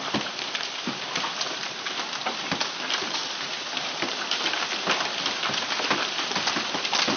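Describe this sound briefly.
Hail and rain pelting down: a steady rush with many sharp clicks of hailstones striking the ground and hard surfaces.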